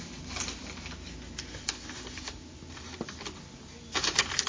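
Scattered light clicks and taps of a plastic fork working food in a foam takeout container, with a quick run of louder clicks near the end.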